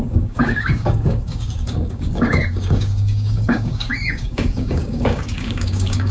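Young ducks giving a few short high calls while pecking and scuffling in wood shavings, with small scattered clicks.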